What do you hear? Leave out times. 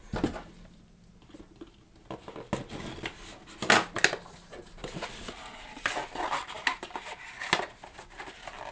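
Sealed Leaf Flash baseball card box being unwrapped and opened by hand: plastic wrap tearing and crinkling, with irregular taps and knocks of cardboard.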